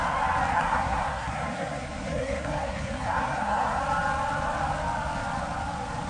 Ascolto il tuo cuore, città. I listen to your heart, city. Several chapters **SCROLL DOWN FOR ALL RECORDINGS** - Round midnight March 25 2020 Soundscape
"Round midnight March 25 2020" Soundscape
Chapter XXII of Ascolto il tuo cuore, città, I listen to your heart, city
Wednesday March 25th - Thursday 26nd 2020. Fixed position on an internal terrace at San Salvario district Turin, fifteen days after emergency disposition due to the epidemic of COVID19. Same position as previous recording.
Start at 11:35 p.m. end at 00:21 a.m. duration of recording 45'36''.